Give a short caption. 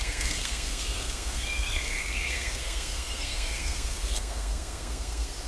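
Wild songbirds singing in a spring woodland, heard through a trail camera's microphone over a steady low hum.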